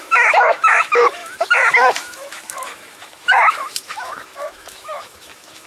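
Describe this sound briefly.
A pack of hunting hounds baying in chorus, a rapid overlapping run of cries.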